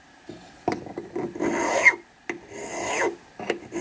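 Flat hand file rasping across the edge of a small piece of sheet metal held against a wooden bench pin, in several strokes about a second apart after a short pause, truing the sawn edge up to a scribed line.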